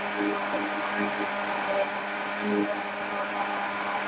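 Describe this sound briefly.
Electric mixer grinder running steadily, blending banana milkshake with ice.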